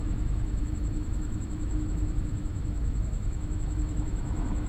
永安漁港, Xinwu Dist., Taoyuan City - Late at the fishing port
Late at the fishing port, traffic sound, Binaural recordings, Sony PCM D100+ Soundman OKM II